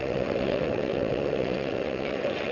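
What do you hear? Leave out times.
Steady, muffled rush of shallow ocean surf washing in and out.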